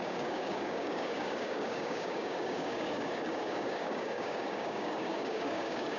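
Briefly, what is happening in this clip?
Passenger train hauled by an EP07 electric locomotive rolling past at close range, its wheels clattering over the rail joints.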